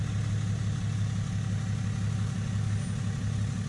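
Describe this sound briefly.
The 2017 Ram 2500's 6.7-litre Cummins inline-six turbo-diesel idles steadily through a straight-piped exhaust, shortly after a cold start, while the truck backs slowly.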